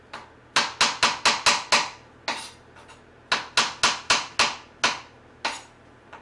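Kitchen knife slicing button mushrooms on a plastic cutting board: quick runs of sharp taps, about four a second, as the blade knocks through onto the board, in two bursts of six or seven strokes with short pauses between.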